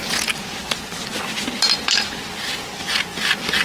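Hoof knife paring the sole of a pony's hoof during a trim: a series of short scraping cuts, the loudest two about two seconds in.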